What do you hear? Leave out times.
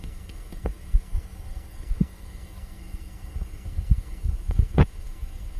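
Irregular low thumps and rumble on the microphone, with a few sharper knocks.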